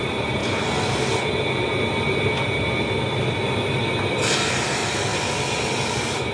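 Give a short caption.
Vertical spindle grinder with stacked abrasive wheels running steadily while a truck brake lining is pressed against it, grinding its friction material to shape.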